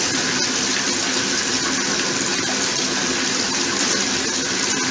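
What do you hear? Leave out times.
Water running steadily with a faint steady whine beneath it, unchanging throughout.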